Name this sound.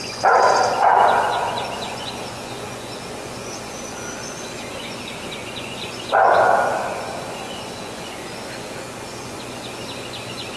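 animal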